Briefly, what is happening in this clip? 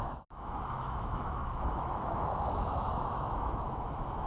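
Strong wind buffeting the microphone.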